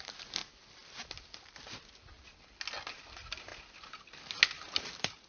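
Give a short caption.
Dry, dead branches crackling and snapping as a large bundle of brush is dragged over the ground and thrown onto a pile.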